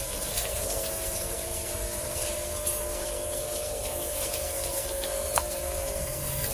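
Electric pond pump running with a steady hum over a low rush of moving water.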